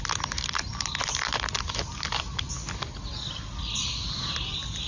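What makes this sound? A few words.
bird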